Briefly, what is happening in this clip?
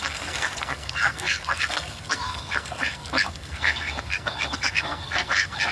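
Many ducks quacking over one another in a dense, continuous chorus of short calls.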